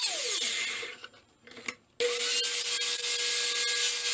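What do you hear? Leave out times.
Electric miter saw running at full speed cutting PVC pipe, in two loud stretches.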